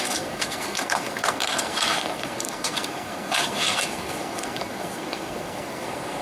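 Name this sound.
paper handling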